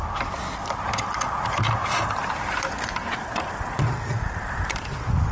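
Scattered plastic clicks and light knocks from a car's centre dashboard air-vent trim panel being handled, the loudest about one and a half seconds in, over a low rumble.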